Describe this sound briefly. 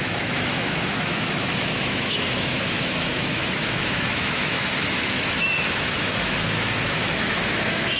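Heavy rain and traffic on a wet road: a steady hiss of rain mixed with cars passing, their tyres swishing through standing water.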